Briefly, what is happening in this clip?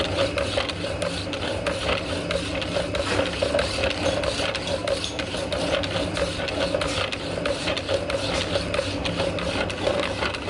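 Power hacksaw machine cutting through an iron round bar: the blade rasps steadily through the metal over the machine's constant running hum.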